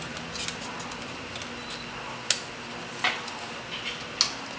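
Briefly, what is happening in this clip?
Thin flat wooden lamp-kit pieces clacking and scraping against each other as they are handled and fitted together. A dense flurry of knocks and rubs comes first.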